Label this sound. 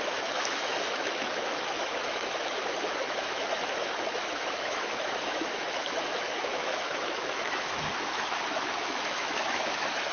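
stream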